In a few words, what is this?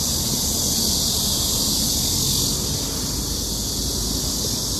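cicadas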